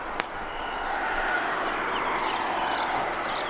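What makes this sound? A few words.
footsteps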